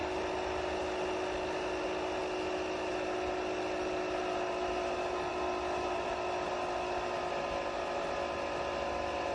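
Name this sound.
air compressor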